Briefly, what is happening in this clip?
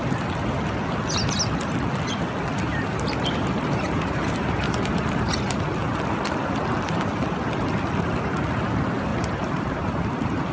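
Shallow river rushing steadily over its rocky bed, with rain falling close by as scattered sharp ticks.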